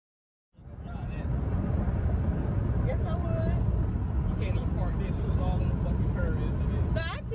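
Steady low rumble of road and engine noise inside a moving car's cabin, starting about a second in after silence, with faint voices over it.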